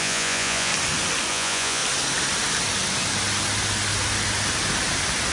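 Wind blowing over a handheld camera microphone: a steady, even hiss with a low rumble that grows stronger in the second half.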